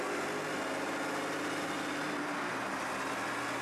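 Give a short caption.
Engine of an M113 armoured personnel carrier, a diesel of the kind used in combine harvesters, running steadily with its speed drifting slightly.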